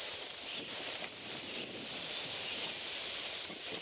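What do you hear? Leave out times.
A loud, steady rushing hiss, strongest in the highs.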